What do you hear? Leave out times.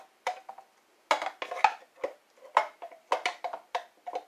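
Wooden spoon scraping and knocking inside an opened metal soup can, scooping out thick condensed cream of mushroom soup.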